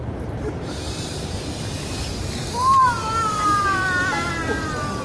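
A micromouse's suction fan spins up with a steady high hiss, then the robot's drive motors give a high whine that rises sharply as it launches and slides slowly down in pitch as it speeds through the maze.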